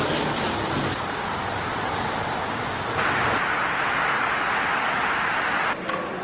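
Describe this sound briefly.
City road traffic noise: passing cars and engines as a steady din, with the sound changing abruptly several times as the footage cuts.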